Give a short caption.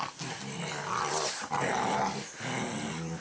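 Pit bull growling almost continuously while roughhousing with a man's hands, with a few short breaks.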